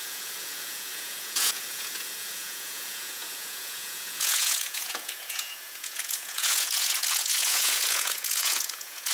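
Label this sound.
frying pan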